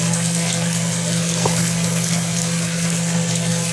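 Garlic-butter shrimp frying in a nonstick pan: a steady sizzle, with a low steady hum underneath.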